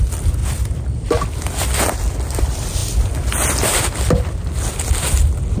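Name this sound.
axe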